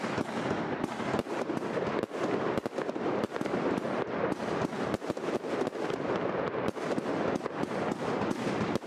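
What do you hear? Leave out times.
Pyroland Pycoon 100-shot firework cake firing: a dense, continuous run of sharp pops and crackling bursts.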